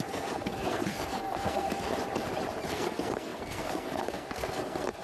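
Someone walking through snow: irregular crunching and scuffing steps with rustling close to the microphone.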